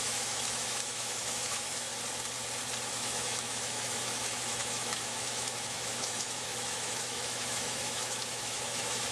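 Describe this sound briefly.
Two rib eye steaks searing in a hot skillet, giving a steady sizzle.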